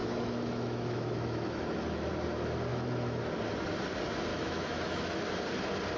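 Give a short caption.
Light aircraft engine and propeller droning steadily inside the cockpit, with a regular throbbing in the tone.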